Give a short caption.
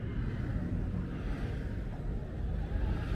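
City street traffic: a steady low rumble of motor vehicles.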